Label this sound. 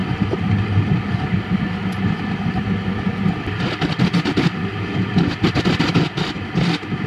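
drill press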